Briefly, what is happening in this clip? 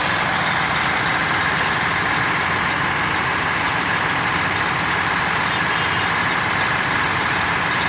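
A fire ladder truck's diesel engine runs loudly and steadily close by, a constant low drone.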